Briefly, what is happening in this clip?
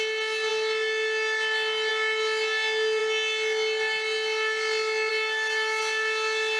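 Civil defense siren sounding one long, steady tone, sounded in remembrance of the Ghetto Uprising.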